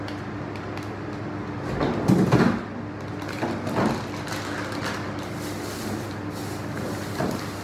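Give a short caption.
Groceries being handled: plastic bags rustling and items knocking as they are moved, in several short bouts.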